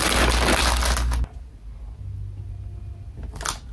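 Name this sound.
plastic wrapping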